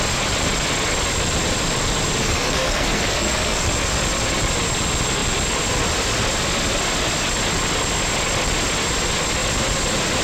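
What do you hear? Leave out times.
Loud, steady hiss on the audio of an analog FPV video link from an Eachine Racer 250 quadcopter in flight, with a thin high whine held throughout. Under the hiss a faint tone rises and falls.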